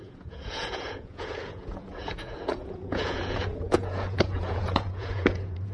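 Footsteps scuffing and crunching on dry dirt and wooden steps while climbing a hillside, in short irregular scrapes with a few sharp clicks. A low steady hum comes in about halfway through.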